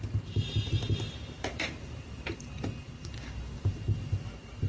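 Play-Doh and a yellow plastic Play-Doh tool handled on a tabletop: a quick irregular run of soft low thumps as the dough is pressed, with two sharp plastic clicks a little under two seconds in.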